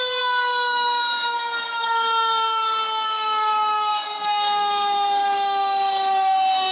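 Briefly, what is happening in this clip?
Street traffic.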